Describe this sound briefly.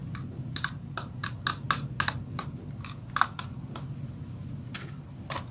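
Dry breadcrumbs crunching and scratching under fingers as macaroni balls are pressed and rolled in them on a metal tray.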